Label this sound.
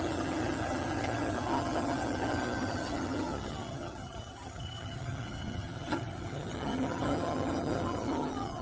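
backhoe loader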